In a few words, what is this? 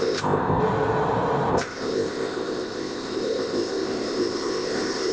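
vacuum cleaner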